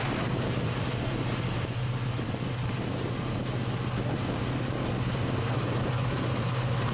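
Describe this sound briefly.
Wind rushing and road noise heard from inside a moving vehicle, over a steady low engine drone.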